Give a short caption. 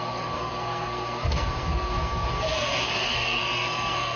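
Electric train at a station stop.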